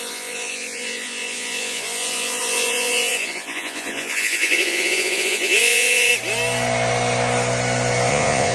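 Gas backpack leaf blower running, its engine pitch shifting and revving partway through. It gets louder and deeper about six seconds in, then the engine pitch falls away sharply near the end.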